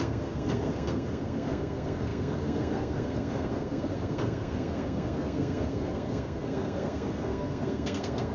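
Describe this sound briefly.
Vintage SS A1 electric tram (built by ASEA in 1904, rebuilt 1926) running along its street track, heard from the driver's open front platform: a steady running hum over the rumble and rattle of wheels on rails.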